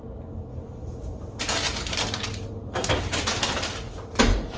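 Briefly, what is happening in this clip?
Rummaging in a pantry: a plastic snack bag of Cheetos rustling and crinkling in two bursts.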